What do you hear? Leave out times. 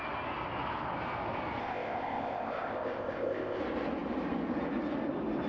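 Boeing 737 airliner's twin jet engines at take-off power through the take-off roll, lift-off and climb-out: a loud, steady jet noise.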